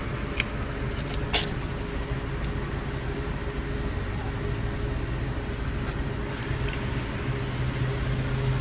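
Steady low hum of a car idling, heard from inside the car with a door open, with a few light clicks about half a second in.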